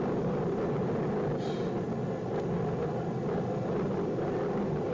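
Steady, dense rumble of a Titan 34D rocket at launch, with a short hiss about two seconds in.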